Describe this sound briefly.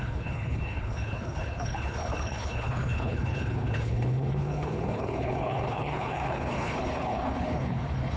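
EMD SD38-3 diesel road switcher running under load as it pulls covered hopper cars along the track, a steady low pulsing engine throb.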